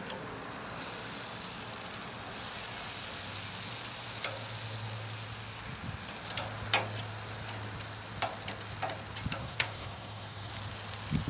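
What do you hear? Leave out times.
Bone-in steak sizzling on a charcoal grill grate, a steady hiss broken by scattered sharp crackles and pops.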